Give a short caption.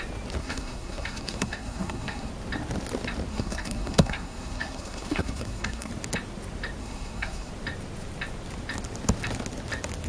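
Chinese dwarf hamster nibbling a leafy green.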